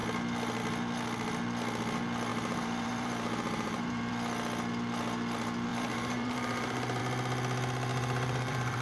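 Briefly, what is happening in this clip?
Diesel injection-pump test bench running a Cummins diesel injection pump: a steady mechanical hum and whir as it pumps fuel through the injectors into the measuring glasses during a flow test.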